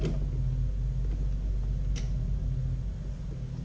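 A steady, low engine drone, with a few light clicks and rattles of small parts being handled near the start and again about two seconds in.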